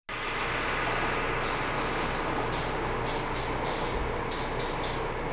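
Aerosol hairspray (Moroccanoil Luminous Hairspray) hissing from the can onto hair: one long spray of about a second, then a quick series of short spurts, over a steady hum.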